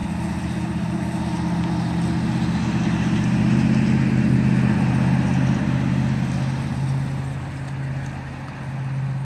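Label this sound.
vehicle engine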